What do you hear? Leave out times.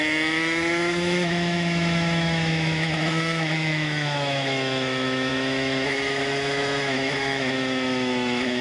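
Aprilia RS125's two-stroke single-cylinder engine, bored out to 144cc, running hard on track: the pitch sags and climbs as the bike brakes into corners and drives out, with several sudden jumps in pitch as gears are changed down and up.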